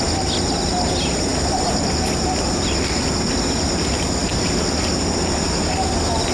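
Steady, high-pitched insect chorus over a low rumble, with a few faint chirps.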